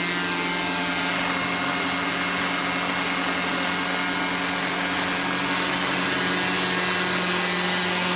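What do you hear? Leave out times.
Century Condor 830 gasoline R/C helicopter's two-stroke engine and rotors running steadily as it hovers low, running smoothly.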